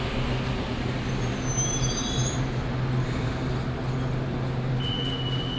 At the station platform, Train arrived
Yangmei District, Taoyuan City, Taiwan, 18 January, 13:40